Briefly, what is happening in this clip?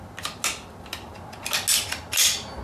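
Shadow Systems MR920 pistol's slide being fitted back onto the frame and worked: light metallic clicks and scrapes.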